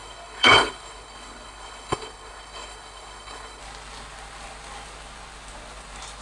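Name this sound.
frying meat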